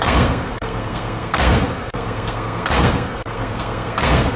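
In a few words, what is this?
medicine ball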